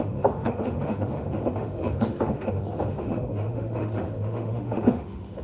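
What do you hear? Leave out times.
LG F1289TD direct-drive front-loading washing machine tumbling wet laundry: a steady low motor hum with water sloshing and irregular soft knocks from the clothes in the drum.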